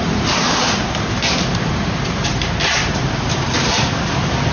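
Steady low rumble of street traffic with several short, sharp scraping noises over it, the longest about half a second in.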